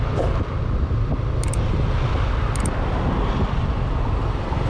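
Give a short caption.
Motor scooter riding through traffic: a steady low rumble of engine, tyres and road noise.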